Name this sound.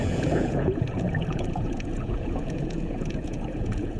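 water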